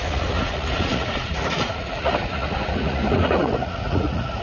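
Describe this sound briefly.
Green Line Express passenger train passing at speed: a loud, steady rush of wheels and coaches on the rails.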